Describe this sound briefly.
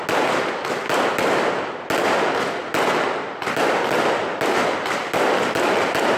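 Aerial fireworks display.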